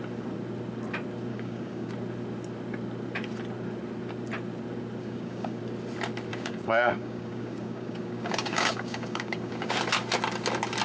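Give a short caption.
Crackling and rustling of a plastic snack pouch being handled, in clusters of short clicks, over a steady low hum from the room. Three brief muttered vocal sounds break in.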